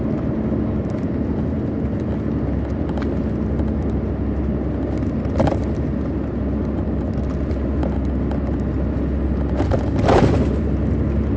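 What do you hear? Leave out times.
Cabin sound of a 2002 MCI D4000 coach in motion: its Detroit Diesel Series 60 engine gives a steady drone.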